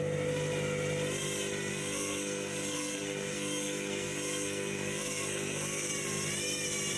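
Candy front-loading washing machine turning its drum with a load of laundry during the spin. The motor gives a steady hum and a whine that wavers up and down in pitch in an even rhythm, the load still out of balance on the second spin.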